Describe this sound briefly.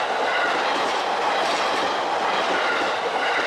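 Electric commuter train passing close by, wheels clattering over the rail joints.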